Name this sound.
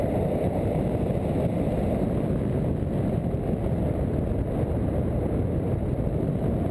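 wind noise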